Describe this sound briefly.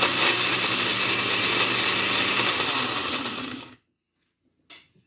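Countertop blender with a glass jar running steadily, churning a pack of playing cards into shreds.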